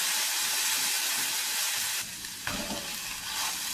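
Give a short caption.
Chopped onion, garlic and carrot sizzling in a frying pan while a wooden spatula stirs them.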